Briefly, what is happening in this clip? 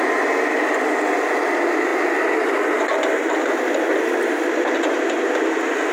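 JCB JS140 tracked excavator's diesel engine running steadily under load as it digs and lifts a bucket of soil.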